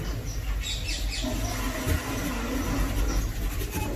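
Pen writing on paper: faint, short scratching strokes over a steady low hum.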